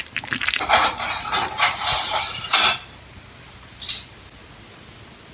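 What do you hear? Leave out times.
Metal spoon stirring and scraping through thick sweet potato and pumpkin chè in a pot: a run of soft clicks and scrapes.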